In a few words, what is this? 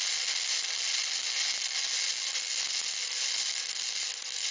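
welder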